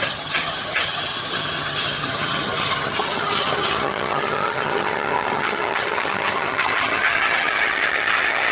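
7.5-inch gauge live steam locomotive, Southern Pacific 521, hissing steam, with a few sharp clicks early on and a quick run of clicks a little past the middle.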